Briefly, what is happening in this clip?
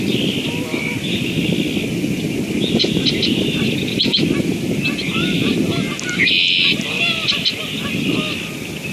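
Steady rain falling on a pond, with scattered short bird calls over it.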